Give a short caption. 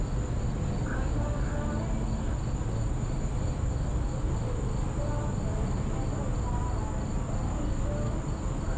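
Crickets trilling in a steady, high-pitched chorus.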